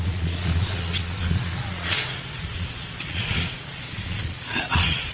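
Insects chirping in a steady rhythm, a short high pulse about three times a second, over a low hum that dies away about two seconds in, with a few short rustles.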